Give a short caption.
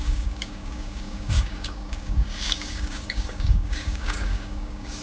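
Two people rolling up thin flatbreads around scallions and eating them: soft crackling of the bread, short clicks of bites and chewing, and uneven low thumps from handling. A steady low hum runs underneath.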